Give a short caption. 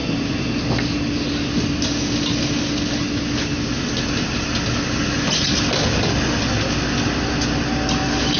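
Inside a Neoplan K4016td city bus: the MAN D0826LOH17 diesel idles with a low steady hum while a few sharp clicks and knocks sound.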